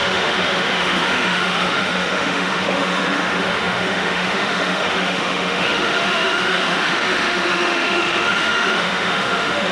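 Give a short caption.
iRobot Roomba 960 robot vacuum running its spot-clean cycle over scattered cat litter on a hardwood floor: a steady motor-and-brush hum with a few faint clicks.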